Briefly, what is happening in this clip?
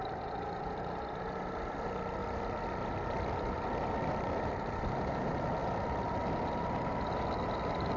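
Go-kart engine running continuously under way, its pitch rising and falling gently as the kart speeds up and slows through the corners.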